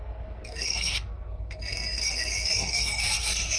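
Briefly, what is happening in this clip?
Kitchen knife blade rubbed in small circles on the coarse side of a whetstone oiled with mineral oil.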